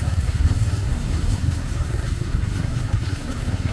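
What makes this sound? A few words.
engine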